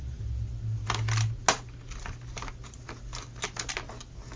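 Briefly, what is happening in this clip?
Plastic blister pack on a cardboard backing card being handled, giving irregular clicks and crackles.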